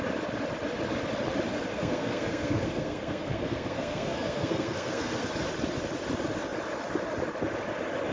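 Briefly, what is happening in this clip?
Sea surf breaking and washing up a sandy beach: a steady rushing noise with no clear gaps between the waves.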